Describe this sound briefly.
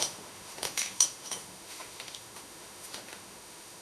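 Newspaper crackling and rustling as a cat paws at it and rolls on it.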